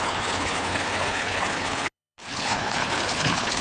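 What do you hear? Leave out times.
Fountain jets spraying and splashing into a shallow pool, a steady rushing of water, with a low engine hum of road traffic underneath at times.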